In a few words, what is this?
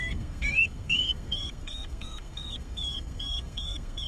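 variometer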